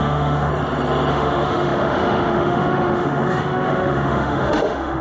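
Bobcat S150 skid-steer loader's diesel engine running steadily, with a brief knock about four and a half seconds in.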